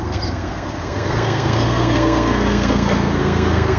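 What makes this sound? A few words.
engine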